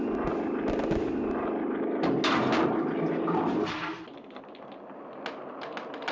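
Rumbling and crackling of ground cracking and crumbling in an earthquake, loud and dense with sharp cracks. About three and a half seconds in it drops to quieter scattered crackles and ticks.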